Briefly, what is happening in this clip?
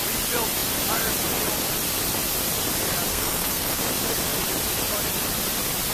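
Sandblasting nozzle blasting abrasive against the rusted steel keel and hull of an antique launch to take it down to bare steel: a loud, steady hiss that runs without a break.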